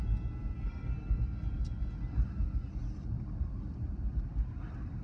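Road and engine noise of a car driving, heard from inside the cabin: a steady low rumble.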